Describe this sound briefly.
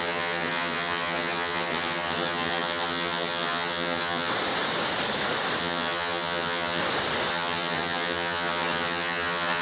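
Small waterfall pouring and splashing down over rocks: a steady, even rush of falling water.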